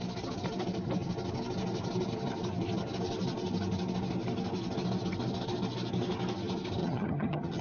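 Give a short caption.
Parts washer pump running steadily, with solvent pouring from its nozzle into the tub, while a brush scrubs a greasy adjustable wrench in the fluid, giving short scraping strokes.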